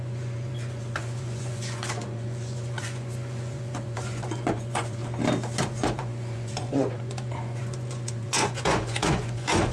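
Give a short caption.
Plastic center-console trim being handled and worked, with scattered sharp clicks and knocks.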